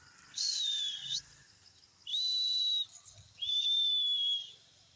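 A person whistling three separate clear notes, each under a second long: the first dips in pitch and levels off, the other two are held level. The whistles coax a cat-like animal.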